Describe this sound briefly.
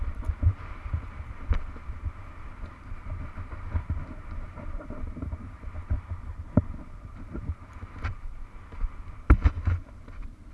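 Hardtail mountain bike rolling fast down a dirt road: a steady low rumble from the tyres and wind on the microphone.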